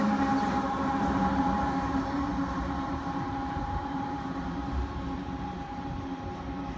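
Union Pacific GE diesel locomotives and an empty coal train running on the rails. The train gives a steady rumble with a few held tones, fading gradually as it moves away.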